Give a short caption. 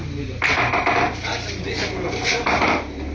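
Pool balls clacking under a cue stroke.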